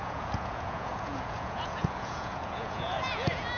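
Soccer ball struck three times, dull thuds a little over a second apart with the last the loudest, over a steady outdoor hiss. High-pitched shouts from players rise near the end.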